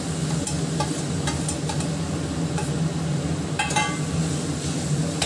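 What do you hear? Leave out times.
Slotted steel spatula stirring mashed roasted eggplant into frying tomato-onion masala in a stainless steel pot.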